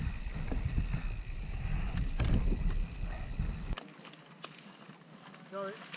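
Mountain bike ridden fast down a dirt forest trail, heard from a helmet-mounted action camera: heavy wind rumble on the microphone and tyres rolling over dirt and gravel, with occasional sharp knocks and rattles from the bike. About four seconds in it cuts abruptly to a much quieter outdoor background, and a man says a short word near the end.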